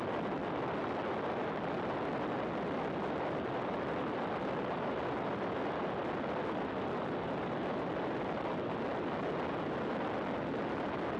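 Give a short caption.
BMW R1150R motorcycle riding at a steady cruising speed: the flat-twin boxer engine and wind rushing over a handlebar-mounted camera make one loud, even rush that doesn't change.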